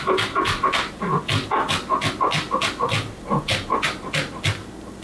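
Chef's knife rapidly chopping fresh parsley on a cutting board: quick even blade strokes against the board, about four to five a second, stopping briefly near the end.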